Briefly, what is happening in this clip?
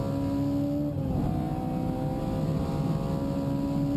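Opel Kadett 2.0E rally car's four-cylinder engine at full effort, heard from inside the cabin. The revs climb and drop again and again as it shifts through the gears and comes off the throttle.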